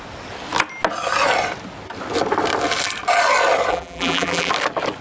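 Kitchen knife chopping red onion on a wooden cutting board, in about five bursts of quick strokes with short pauses between. Two sharp knocks come about a second in.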